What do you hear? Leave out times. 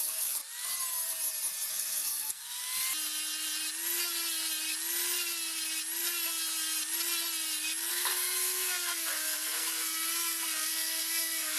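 Handheld electric angle grinder running continuously, its abrasive disc grinding the steel of a chainsaw guide bar, a high whine with grinding hiss.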